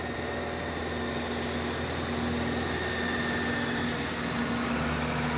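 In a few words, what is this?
tractor engine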